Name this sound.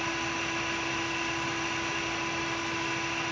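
metal lathe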